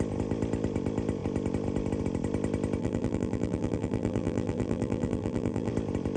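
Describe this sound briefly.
Shindaiwa RM3032 30.5cc two-stroke brush cutter running at high revs with its nylon-cord head cutting grass.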